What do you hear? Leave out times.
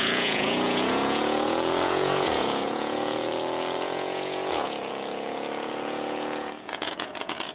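V8 car engines being revved and accelerated hard through a loud custom exhaust.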